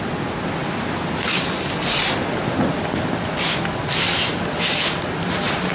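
Short rustles as a kitten plays with tinsel on a bedspread, about six of them, starting about a second in.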